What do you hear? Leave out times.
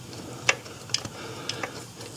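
Scattered light metallic clicks and ticks at irregular spacing from tools and hardware being handled while the timing belt tensioner bolt is fitted to the engine.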